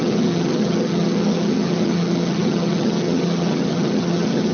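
Steady hum made of several held low tones over a faint hiss: the background drone of the room.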